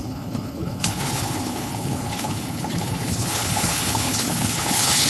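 Cubes of tofu sizzling in hot oil in a frying pan as they are dropped in. The sizzle starts suddenly about a second in and grows louder as more pieces go into the pan.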